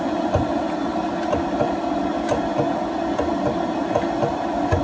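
Steady hum of a CNC X2 mini mill's stepper motors and drives holding position, with a few faint clicks spaced a second or two apart.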